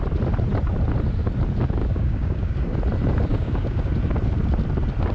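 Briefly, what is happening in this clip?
Strong wind buffeting the microphone in a loud, constant low rumble with crackling gusts, over choppy sea water.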